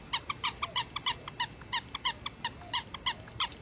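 Squeaker inside a plush dog toy squeezed over and over, giving a fast, even run of short high squeaks, about five or six a second.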